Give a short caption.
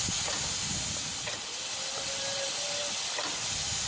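Soviet steam locomotive standing with steam hissing steadily.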